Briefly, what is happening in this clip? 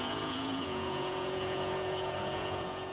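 A donk's engine idles steadily.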